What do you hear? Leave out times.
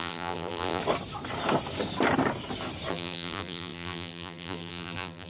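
Scattered light clicks, taps and rustles of plastic and metal printer parts being handled in an open Epson T60 inkjet printer's carriage mechanism.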